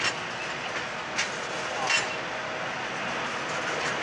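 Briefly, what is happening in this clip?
Railroad gondola cars rolling slowly on yard track, pushed by a Brandt hi-rail truck. A faint steady wheel squeal comes first.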